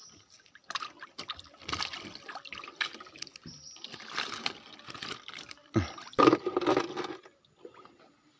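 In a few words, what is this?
water splashing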